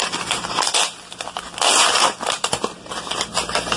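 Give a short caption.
Wrapping on an individually wrapped ink box crinkling and tearing as it is pulled open by hand, in irregular rustles with a few light clicks.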